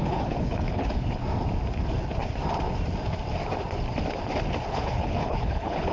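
Mountain bike rolling fast down a wet, muddy forest trail. The tyres make a steady rumbling rush, broken by many sharp clicks and knocks as the bike rattles over bumps.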